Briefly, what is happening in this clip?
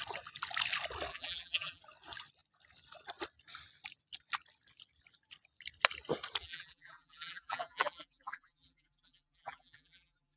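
Small fish and shrimp flapping and splashing in shallow muddy water inside a drained net, with a hand stirring through them.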